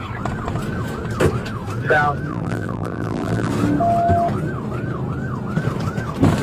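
Police siren in a fast yelp, sweeping up and down about twice a second, over the patrol car's engine and road noise during a pursuit.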